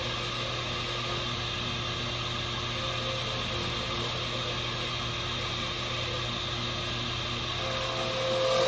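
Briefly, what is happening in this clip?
A power tool's motor running steadily.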